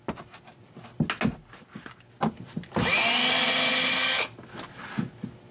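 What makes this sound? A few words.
cordless drill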